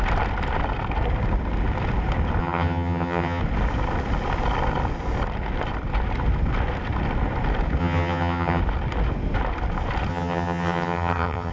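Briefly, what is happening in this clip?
Wind rushing over the camera microphone while a mountain bike rolls fast down a gravel forest track, with a steady rumble of tyres on the loose surface and many small rattles and knocks from the bike.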